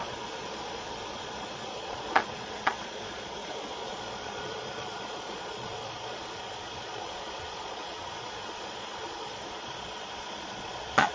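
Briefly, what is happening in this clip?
Forging hammer striking steel on an anvil: a few single knocks.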